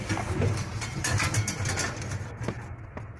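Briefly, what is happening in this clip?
Steel oil drum being lifted and handled: scattered knocks and scrapes over a low pulsing rumble.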